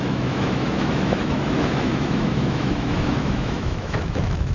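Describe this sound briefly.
Boat under way at sea: wind and water rushing past the hull.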